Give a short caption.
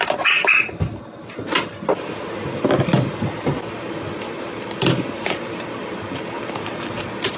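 Kitchen handling clatter.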